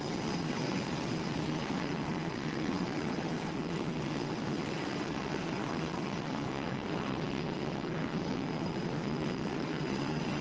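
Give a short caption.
Twin Pratt & Whitney F119 turbofans of an F-22 Raptor on landing approach and rollout: a loud, steady rush of jet noise with a thin high whine over it.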